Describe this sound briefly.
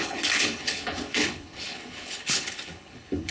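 A hand tool scraping and cutting along the fibreglass-laminated edge of a wooden kayak hull, trimming back the flange in short, uneven strokes.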